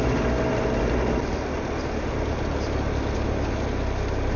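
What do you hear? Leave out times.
Land Rover 4WD heard from inside the cab while driving on a dirt track: a steady engine drone under tyre and road rumble.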